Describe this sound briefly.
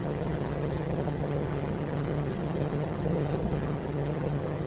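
Jeep driving on a gravel dirt road: steady engine drone mixed with tyre and road rumble.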